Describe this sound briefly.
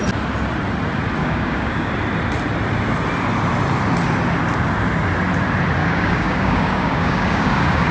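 Road traffic, a steady hum of passing cars.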